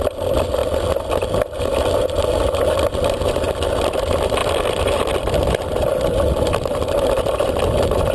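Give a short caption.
Bike-mounted camera riding a gravel track: a steady rush of wind over the microphone with the rumble and rattle of tyres on loose gravel.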